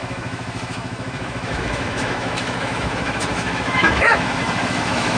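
ATV engine running with a steady low putter, and a dog barking once, loudly, about three and a half seconds in.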